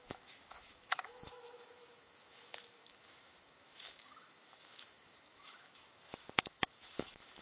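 Insects trilling in a thin, steady, high-pitched tone, faint. Scattered soft clicks and rustles come through it, with a few sharper clicks near the end.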